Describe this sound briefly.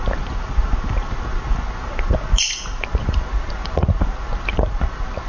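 Close-miked gulps and swallows of green juice drunk from a glass mug.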